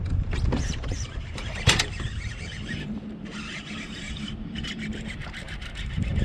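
Fishing reel being cranked to bring in a hooked bass, a steady whirring from about three seconds in, over wind buffeting the microphone. There is a sharp knock about two seconds in.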